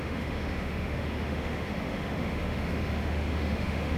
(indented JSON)
{
  "title": "Marolles-sur-Seine, France - Boat",
  "date": "2016-12-28 15:20:00",
  "description": "A small boat called the Tigris is passing by on the Seine river.",
  "latitude": "48.39",
  "longitude": "3.05",
  "altitude": "51",
  "timezone": "GMT+1"
}